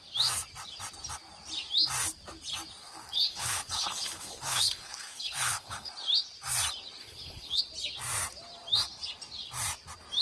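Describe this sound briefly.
Ducklings peeping from under a brooding Muscovy duck hen.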